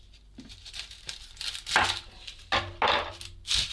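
A kitchen knife cutting through onions on a wooden cutting board. There are several short, sharp cuts and knocks, the loudest about two seconds in, along with the crackle of dry onion skin.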